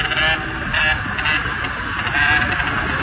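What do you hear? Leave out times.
Dirt bike engine running while the bike is held in a wheelie, its note rising and falling with the throttle.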